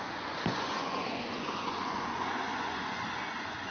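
A single sharp firework bang about half a second in, over the steady rush of road traffic.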